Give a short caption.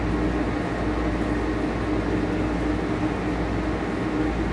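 Steady mechanical hum from a running household appliance such as a fan or air conditioner, with a low rumble under it and a few faint clicks.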